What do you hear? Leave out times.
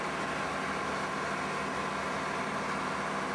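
Marine diesel engines and generator sets running steadily in a boat's engine room: a loud, constant drone with steady hum tones.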